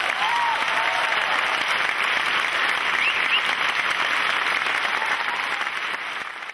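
Audience applauding, a dense steady clatter of many hands that fades out near the end.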